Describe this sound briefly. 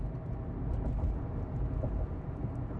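A vehicle's steady engine and road rumble, heard as if from inside while it drives along.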